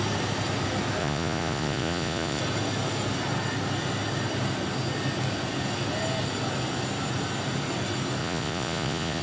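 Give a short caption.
Steady low engine drone over a broad background rush of outdoor noise.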